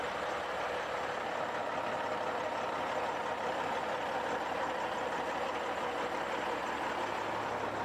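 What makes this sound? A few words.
diesel engine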